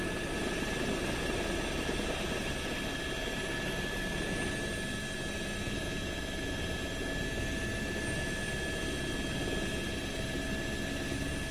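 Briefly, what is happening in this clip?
Turbine helicopter's engine and rotor heard from inside the cabin while it sets down and runs on the pad: a steady whine over a low rumble.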